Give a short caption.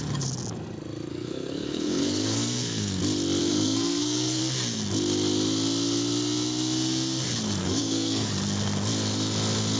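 2019 XMOTOS 250cc dirt bike's single-cylinder four-stroke engine accelerating up through the gears.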